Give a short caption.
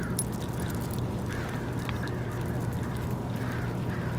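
Crows cawing faintly, a loose series of short caws, over a steady low background hum.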